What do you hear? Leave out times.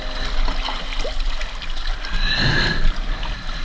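Kayak paddle strokes in choppy sea: water splashing and gurgling around the blades and hull.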